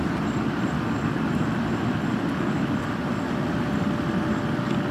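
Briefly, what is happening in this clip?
Steady, low outdoor background rumble with no distinct events.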